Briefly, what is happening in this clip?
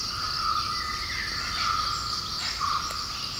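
Forest waterhole ambience.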